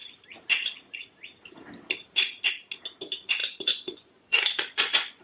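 Metal spoon clinking and scraping against the inside of a glass mason jar while stirring powdered taco seasoning, a quick run of sharp ringing clinks.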